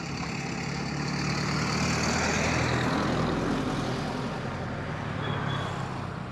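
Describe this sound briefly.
Road traffic noise.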